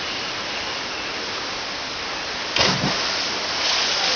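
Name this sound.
splash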